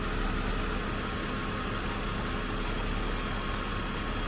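BMW E46 330i's 3.0-litre M54 inline-six idling steadily while it warms up to purge air from the cooling system.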